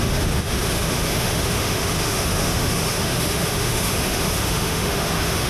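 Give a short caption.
Steady running noise of a parked airliner on the airport apron: an even rushing sound with a constant hum tone running through it.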